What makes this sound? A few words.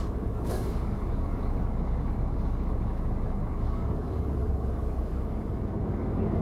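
vehicle interior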